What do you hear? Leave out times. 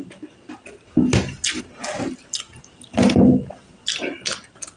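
Close-up wet eating sounds: fingers squishing and mixing rice with curry on a steel plate, and a mouthful being chewed with lip smacks. The sounds are short, scattered clicks and squelches, three of them much louder than the rest.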